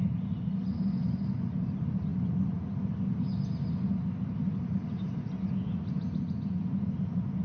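Steady low rumble, with a nesting raptor's high trilling calls coming faintly over it several times.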